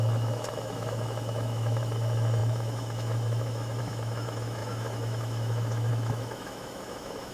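Portable canister gas heater burning, a steady low hum with a soft hiss over it; it drops in level near the end.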